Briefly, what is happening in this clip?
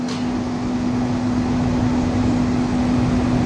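Stationary EF65 electric locomotive with its auxiliary machinery running: a steady hum over an even, fan-like whoosh.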